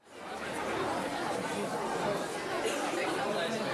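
Many voices chattering at once, fading in over the first half second, then holding steady.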